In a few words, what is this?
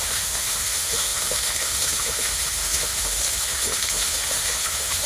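waterfall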